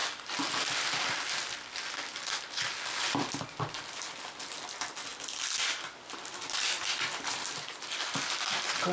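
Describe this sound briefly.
Thin plastic wrapping film crinkling and rustling in irregular bursts as it is pulled and peeled off a large paper pad by hand.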